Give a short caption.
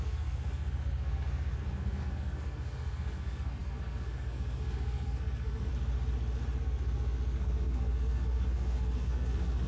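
A fishing boat's engine runs with a low, steady rumble. It grows gradually louder as the boat comes in at slow speed and draws near.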